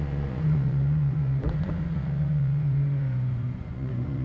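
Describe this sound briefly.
Motorcycle engine under way, its pitch climbing and falling over and over as the rider accelerates and slows, with sudden steps in pitch at gear changes, over a steady rush of wind noise.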